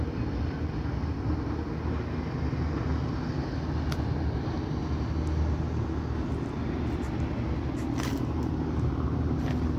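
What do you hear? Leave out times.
Steady low outdoor rumble with a few light ticks scattered through it.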